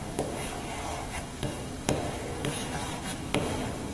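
Stylus writing on an interactive whiteboard screen: a string of irregular small taps and scratchy strokes as a word is written, over a low steady room hum.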